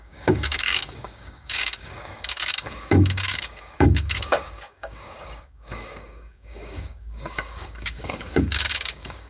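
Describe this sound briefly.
Sharp metal clanks and knocks of a long wrench working the engine oil filter loose.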